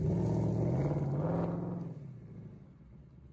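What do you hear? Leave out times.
2023 Ford Mustang GT's 5.0-litre V8 running at low speed with a steady, even pulse as the car rolls away.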